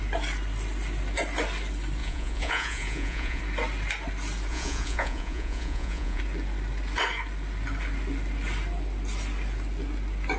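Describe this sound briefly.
A steel spoon stirring boiled potatoes and peanuts in a stainless steel pan, with irregular scrapes and clinks against the metal. Underneath runs a steady sizzle of the mixture frying in ghee.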